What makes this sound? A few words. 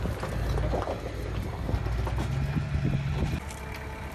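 truck engine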